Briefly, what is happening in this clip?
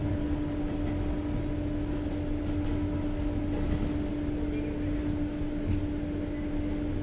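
Steady hum of the onboard diesel generator set in a 203-series commuter car, with one strong constant tone, over the low rumble of the train and a few short knocks.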